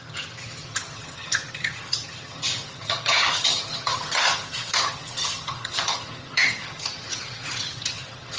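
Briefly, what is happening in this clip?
Chewing and crunching a toothpaste tablet in the mouth: irregular small crunches.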